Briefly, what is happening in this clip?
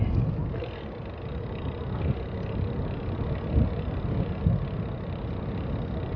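Wind rumbling on the microphone of a moving bicycle, with rolling road noise and irregular louder gusts.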